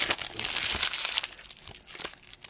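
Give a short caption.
Foil trading-card pack wrappers crinkling and tearing as packs are pulled open by hand, in irregular rustling bursts.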